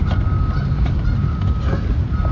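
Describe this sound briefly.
Light clicks and knocks of drone accessories being handled during an unboxing, over a steady low rumble, with a faint high-pitched tone that comes and goes.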